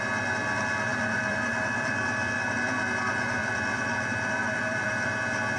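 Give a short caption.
Steady electrical hum with a few faint high steady tones underneath: background noise from a home GarageBand recording setup, the kind of feedback the uploader apologises for.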